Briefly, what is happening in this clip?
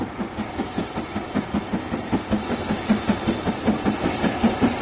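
LMS 8F 2-8-0 steam locomotive chuffing.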